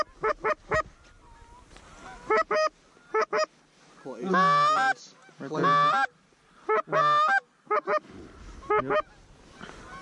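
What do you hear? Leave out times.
Canada goose honks and clucks in a long series of short calls.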